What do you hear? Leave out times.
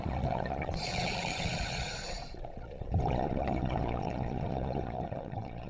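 Underwater sound of a swimmer breathing through a compact scuba regulator.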